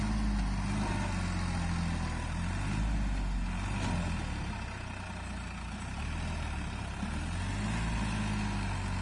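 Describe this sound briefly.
Sonalika DI 47 RX tractor's three-cylinder diesel engine running under load as it pulls a fully loaded soil trolley. The engine note rises and falls repeatedly.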